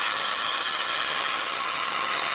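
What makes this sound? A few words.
freight train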